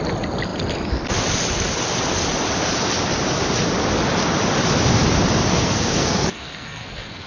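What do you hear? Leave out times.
Sea surf washing on the shore, with wind buffeting the microphone.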